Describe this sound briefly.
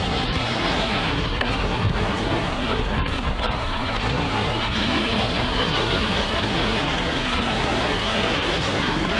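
Steady wind and ocean surf, with a low rumble of wind on the microphone.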